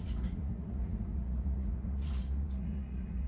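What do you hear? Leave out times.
Running sound inside a KiHa 54 diesel railcar: the diesel engine drones steadily over the rumble of the wheels on the rails.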